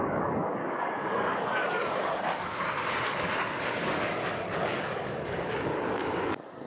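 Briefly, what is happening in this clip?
Jet engine noise from Blue Angels F/A-18 Super Hornet jets flying the display, with a faint whine gliding in pitch.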